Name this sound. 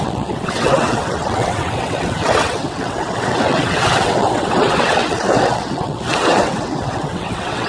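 ocean waves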